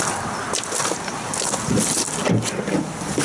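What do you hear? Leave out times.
Footsteps crunching irregularly on loose gravel.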